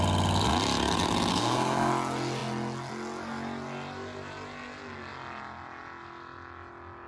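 Drag-race car launching from the start line. The engine holds a loud, high idle, then its revs climb sharply about half a second in and climb again after a shift, and the sound fades away as the car runs down the strip.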